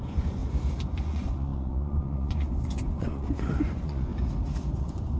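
Wood fire burning in a small tent wood stove, with scattered faint crackles and clicks over a low steady rumble. The fire is smoky, burning pine and leaking smoke from the stove's top plate.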